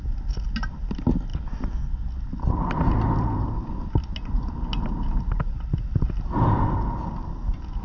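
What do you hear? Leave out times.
Underwater breathing of a scuba diver through a regulator.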